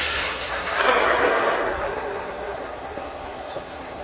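Carbine shot from the neighbouring stand, heard at a distance: the crack comes right at the start, then its report rolls back in a long echo that swells about half a second in and fades slowly over the next few seconds.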